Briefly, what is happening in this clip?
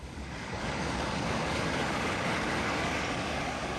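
Small sea waves breaking and washing up a sandy shore.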